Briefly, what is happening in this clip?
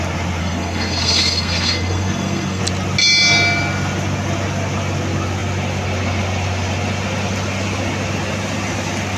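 A heavy truck's diesel engine runs steadily at low revs as the loaded truck pulls away.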